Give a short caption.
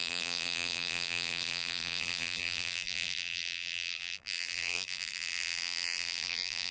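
Cicadas singing.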